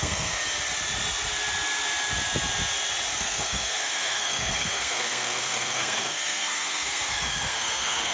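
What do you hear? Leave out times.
Makita UC4051A corded electric chainsaw cutting through a frozen birch log with the full length of its bar. Its motor and chain give a steady high whine that sags slightly in pitch now and then as the chain bites into the wood.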